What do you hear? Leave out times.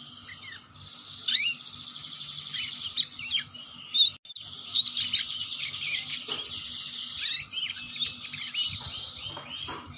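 Domestic canary singing in the fast, chattering twitter that canary keepers call "ngeriwik".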